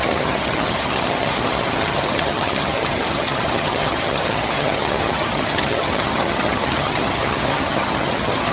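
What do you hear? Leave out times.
Steady rushing of a swollen, muddy stream in flood, mixed with the patter of falling rain.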